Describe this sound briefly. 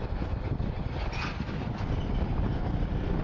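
Riding noise from a Bajaj Avenger Cruise 220 single-cylinder motorcycle on the move: steady wind rush over the microphone with the engine running underneath.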